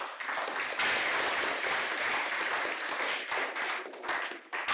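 Audience applauding, a dense round of clapping that thins out to a few scattered claps near the end.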